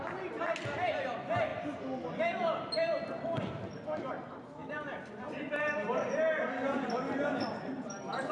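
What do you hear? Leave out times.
Basketball game sounds in an echoing gym: the ball bouncing on the court, sneakers squeaking, and players and spectators shouting and talking without clear words.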